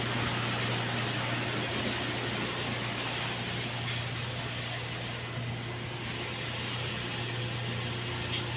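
Steady blower hiss over a low hum inside a Hino truck's cab, from the air-conditioning fan and the idling engine.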